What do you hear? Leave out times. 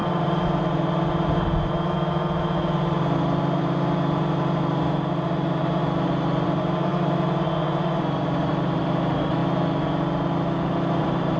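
AirDog drone's electric motors and propellers whining steadily, heard close up from the camera it carries.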